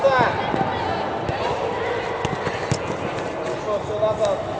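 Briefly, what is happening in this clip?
Unclear shouting from several voices, players and coaches calling across a football pitch in a large indoor hall, with the hall's echo.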